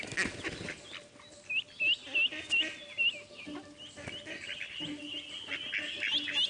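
Mallard ducklings peeping: short high peeps in quick runs, with a sharp click about half a second in.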